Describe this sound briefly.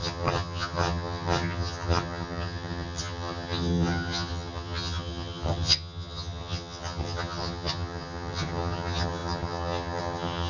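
A person chewing mouthfuls of rice, dal and vegetables eaten by hand, close to the microphone, with many short sharp mouth clicks.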